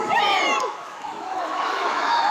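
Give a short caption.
Large arena crowd cheering and shouting.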